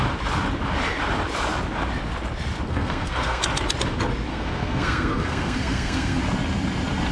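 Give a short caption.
Wind buffeting a bike-mounted GoPro Hero 10's microphone as a fat bike rolls fast down groomed snow at about 20 mph, with the fat tyres' rolling noise underneath.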